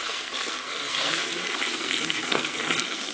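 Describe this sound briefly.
Water poured into a hot, dry cast-iron kadai, hissing loudly as it flashes to steam.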